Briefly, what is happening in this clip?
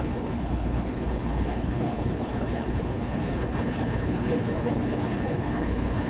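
Steady low rumble and hum of café machinery, with a few faint steady tones over it and no distinct pouring sound.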